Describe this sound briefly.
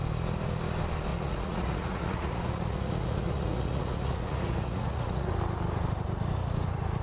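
Yamaha SRX scooter's freshly overhauled engine running at speed under heavy wind rush on the microphone.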